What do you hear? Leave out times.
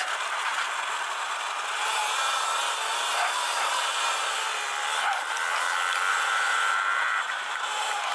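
Sur-Ron Light Bee electric dirt bike ridden over a gravel track: a thin motor whine that wavers in pitch over steady tyre and chassis noise, with two sharp knocks from bumps.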